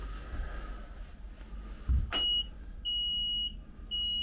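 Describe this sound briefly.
Helm console warning buzzer on a motor yacht.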